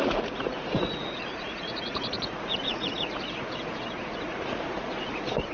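Birds chirping in a run of short, high, repeated calls over a faint outdoor background. A few rustles and a knock come near the start, and one sharp knock, the loudest sound, falls about five and a half seconds in.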